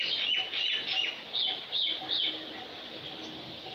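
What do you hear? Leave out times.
Small birds chirping.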